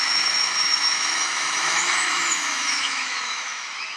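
John Deere farm tractor's diesel engine running hard under load while pulling the sled, with a high whine that climbs about one and a half seconds in and then slides down as the engine winds down near the end.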